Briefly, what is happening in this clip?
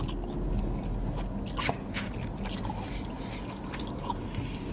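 Close-up chewing and biting of chicken, with irregular crunches and small clicks scattered throughout, over a faint low steady hum.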